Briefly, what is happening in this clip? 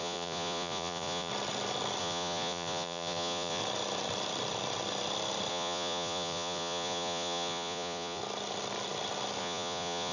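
Electric sewing machine running steadily at speed, its needle stitching rapidly through hooped fabric in free-hand machine embroidery.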